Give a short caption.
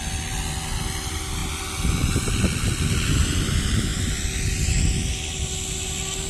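SAB Goblin Kraken 580 electric RC helicopter flying at a distance, its motor and rotors giving a steady whine.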